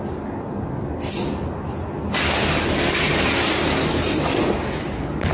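Handling noise: rustling as a fiber patch cord and its plastic packaging are handled, starting about two seconds in, followed by a couple of sharp knocks near the end as the phone is moved.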